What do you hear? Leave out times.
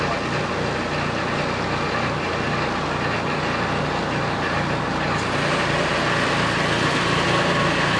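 Peterson Automated Swingblade Mill's engine running steadily with its 10-inch circular saw blade spinning.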